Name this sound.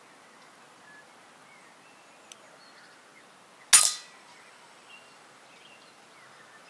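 air rifle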